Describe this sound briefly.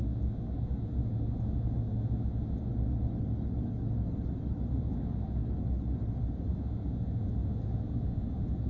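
ICE high-speed train running at speed, heard from inside the passenger car: a steady low rumble.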